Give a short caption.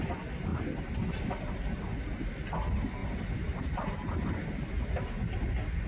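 Heavy construction machinery working: a low diesel rumble with irregular metallic clanks and short squeaks.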